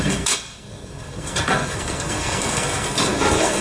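Otis hydraulic elevator's doors sliding shut after the door-close button is pressed, with a sharp knock about half a second in and another at about a second and a half, then a steady low rumble in the cab.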